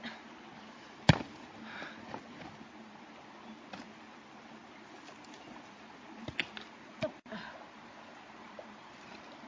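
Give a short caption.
A few sharp knocks of rock set down on rock.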